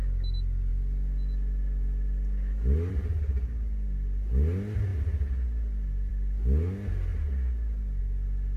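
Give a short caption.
Turbocharged Suzuki Swift ZC31S 1.6-litre four-cylinder engine idling just after being started, heard from inside the cabin.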